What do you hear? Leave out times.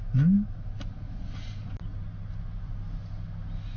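Steady low rumble inside a parked van, with a few light clicks of chopsticks against dishes.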